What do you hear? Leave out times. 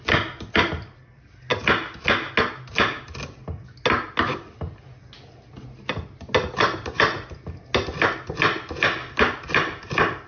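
Kitchen knife chopping on a wooden cutting board.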